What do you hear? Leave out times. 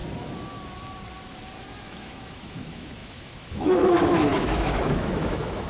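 Steady rain with thunder rolling in repeatedly.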